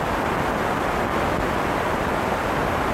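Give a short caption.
Steady hiss and rumble of an old 1960s film soundtrack carrying no recorded sound, with a couple of faint clicks.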